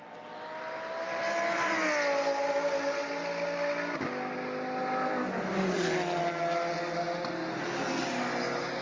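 Race cars passing at speed one after another, each engine note dropping in pitch as it goes by. The first pass-by, about one and a half seconds in, is the loudest, and more follow a few seconds apart.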